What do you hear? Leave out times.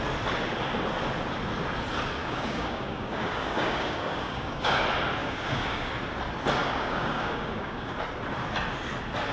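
Ice hockey play.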